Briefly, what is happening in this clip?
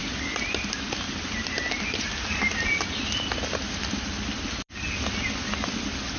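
Steak sizzling on a small charcoal grill.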